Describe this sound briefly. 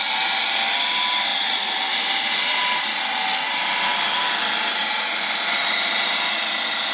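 Drum floor sander running steadily as it sands a parquet floor: a loud motor whine whose pitch wavers as the machine is pushed and loaded.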